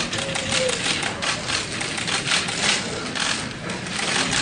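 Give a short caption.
Camera shutters clicking in rapid, uneven bursts over a low murmur of the room.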